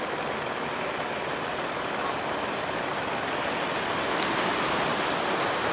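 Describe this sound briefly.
Steady, even rushing noise of sea water and wind, with no clear engine note from the passing fishing boats.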